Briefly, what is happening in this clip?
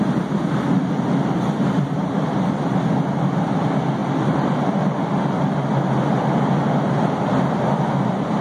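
Steady running noise of an MBTA Red Line 1900-series subway car in motion, heard inside the car.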